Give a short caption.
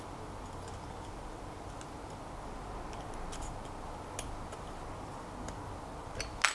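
Lock pick and tension wrench working a brass pin-tumbler lock cylinder: faint metal ticks and scrapes over a steady background hiss.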